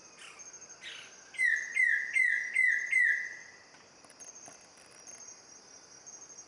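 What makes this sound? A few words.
bird of paradise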